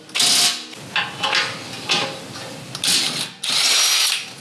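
Cordless power driver running in several short bursts, the longer ones near the start and near the end, backing out the bolts that hold a Jeep Wrangler JL's factory skid plate support to the frame.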